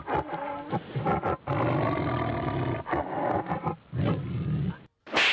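A tiger roaring and growling in a string of low calls, one after another with short breaks, then a brief hiss of noise about five and a half seconds in.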